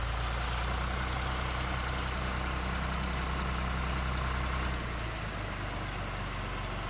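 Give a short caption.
John Deere 2240 tractor's diesel engine running.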